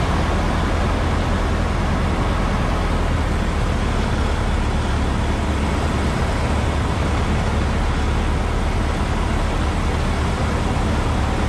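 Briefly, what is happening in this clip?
Cessna 172's single piston engine and propeller droning steadily as heard inside the cockpit, mixed with the rush of air over the airframe, during a descending approach to the runway.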